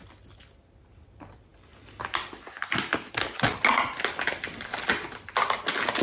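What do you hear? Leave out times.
A flour bag crinkling and crackling as it is handled and opened for weighing.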